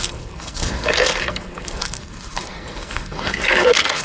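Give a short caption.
A shot-riddled plastic coffee can being handled and carried.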